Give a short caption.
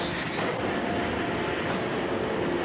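Fully hydraulic open-die forging hammer striking hot steel in a forge shop.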